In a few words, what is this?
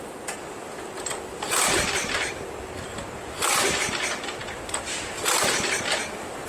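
recoil starter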